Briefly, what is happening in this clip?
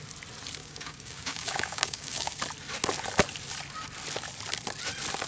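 A dry, molded chunk of charcoal ash being crushed and crumbled by hand, giving dense gritty crunching and crackling as crumbs fall into a tub of water.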